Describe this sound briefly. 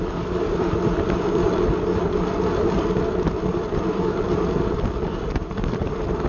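Steady rush of wind and tyre noise from a bicycle-mounted camera on a racing bicycle riding at speed on a concrete track.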